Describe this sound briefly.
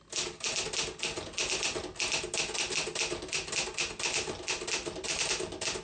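A 1956 Remington Quiet-Riter manual portable typewriter being typed on at a fast, steady pace: a dense run of sharp key and typebar clacks, broken by a few short pauses.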